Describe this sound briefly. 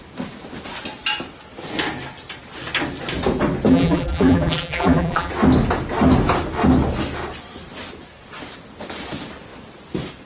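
Knocking and scraping as a Land Rover 2.25-litre diesel engine hanging from an engine hoist is rocked back and forth to work it off the bell housing. Scattered clicks.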